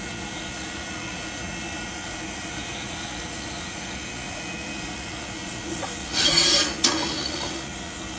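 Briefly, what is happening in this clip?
Large wood lathe running with a steady electric hum while a big maple blank turns, with a few sharp knocks along the way.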